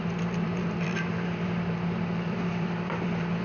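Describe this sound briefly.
Steady low room hum, with the faint clicks of small metal parts being handled as a threaded light mount is worked into place.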